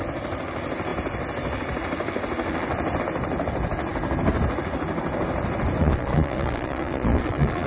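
Crop-spraying helicopter running with its main rotor turning. It grows louder about four seconds in as it powers up to lift off.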